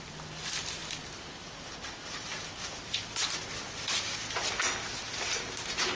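Handling noises from inside a metal-barred cage: rustling in leafy bedding with a string of sharp clicks and knocks, busiest from about two and a half to four and a half seconds in.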